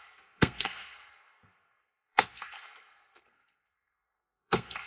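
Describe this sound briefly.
Six rifle shots at uneven intervals, each a sharp crack with a long echoing decay.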